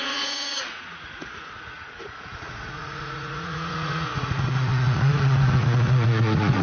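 Snowmobile engines. One revs high and cuts off about half a second in. Then a Polaris snowmobile approaches, growing steadily louder, and its engine drops in pitch as it slows alongside near the end.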